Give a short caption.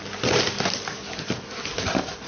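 Cardboard shipping carton being opened by hand: flaps and packing rustling and crinkling in irregular bursts.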